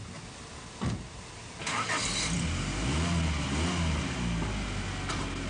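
A thump about half a second in, then a car engine starting about one and a half seconds in and running, its pitch rising and falling with light revs.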